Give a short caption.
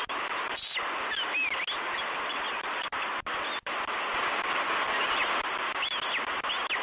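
Short, thin, high bird chirps, a few at a time, over a steady hiss.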